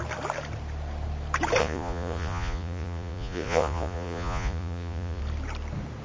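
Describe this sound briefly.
Kayak paddle working the water: a few light knocks and drips.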